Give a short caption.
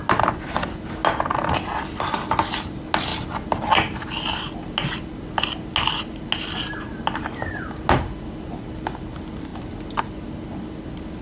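Small plastic cups, lids and containers being handled on a tabletop, with sequins being moved.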